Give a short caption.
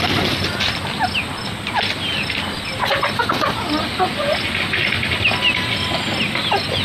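Chickens and ducks feeding in a pen.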